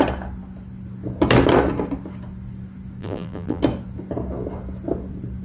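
Irregular clicks and scrapes of a small screwdriver and screws against a 3D-printed plastic housing, with a louder clatter of handling a little over a second in.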